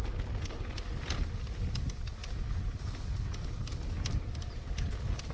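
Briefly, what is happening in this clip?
Wind buffeting the microphone of a camera riding along on an electric mountain bike descending a trail, with scattered clicks and rattles from the bike over rough ground.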